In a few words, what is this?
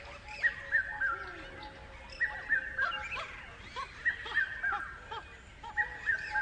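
bird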